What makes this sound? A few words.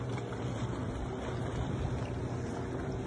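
motorboat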